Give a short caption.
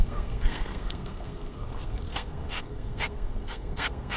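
Aerosol brake and parts cleaner sprayed at a motorcycle's three-piston brake caliper.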